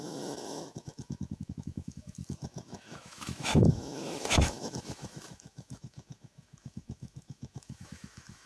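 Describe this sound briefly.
A hedgehog huffing and puffing like a steam engine, the defensive sound of a disturbed hedgehog with its spines raised.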